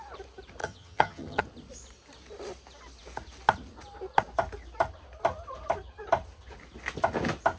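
Chickens clucking, with sharp knocks or taps scattered irregularly through, the knocks being the loudest sounds.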